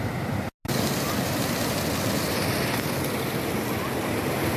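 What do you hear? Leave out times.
Steady rushing of a waterfall.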